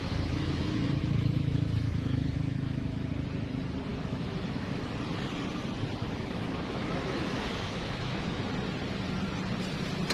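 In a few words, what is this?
traffic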